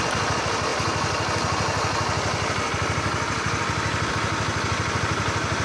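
Honda CB150R's single-cylinder four-stroke engine idling steadily, an even, fast run of firing pulses.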